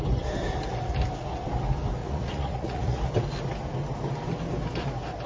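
A UTV's engine running steadily at low speed while it tows a quad ATV on a rope, heard from the driver's seat, with scattered rattles and creaks.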